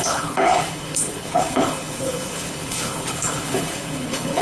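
Spatula stirring whole spices, black cardamom pods and cloves, in hot oil in a nonstick frying pan: a handful of short, irregular scrapes against the pan over a faint sizzle.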